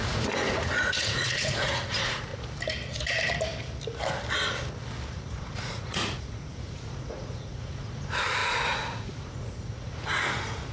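A woman breathing heavily in short gasps and sighs. About five and a half seconds in comes a single sharp click from a cigarette lighter, then long drawn breaths in and out as she smokes.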